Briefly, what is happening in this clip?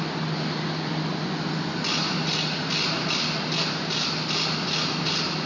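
Steady low machinery hum in a hot-dip galvanizing shop.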